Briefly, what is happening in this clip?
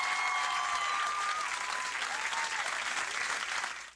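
Studio audience applauding, with a few faint cheering voices over the clapping.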